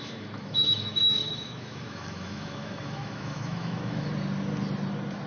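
Wires being handled and a wire cutter snipping a thin wire, heard as rustles and a few sharp clicks, with a cluster of clicks near the end, over a faint low steady hum.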